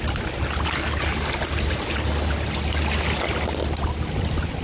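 Water lapping at the waterside with small splashes, over a low steady rumble from about half a second in.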